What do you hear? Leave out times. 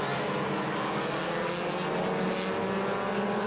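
A pack of four-cylinder stock cars racing, many engines running at once, their pitch repeatedly rising and falling as they accelerate down the straights and lift for the turns.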